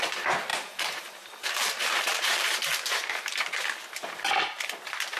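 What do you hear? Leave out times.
Plastic bag of dry stuffing mix crinkling and rustling as it is handled.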